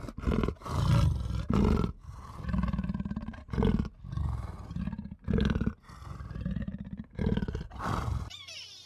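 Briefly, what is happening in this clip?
A sequence of animal calls: a flock of flamingos honking in quick, evenly repeated calls, a few single calls after them.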